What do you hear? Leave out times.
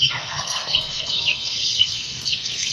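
Small birds chirping and twittering in a dense, continuous chorus.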